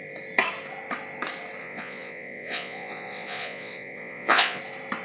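Hands kneading soft maida dough in a stainless steel plate: irregular knocks and scrapes as the dough and hands press against the metal, the sharpest a little before the end, over a faint steady electrical hum.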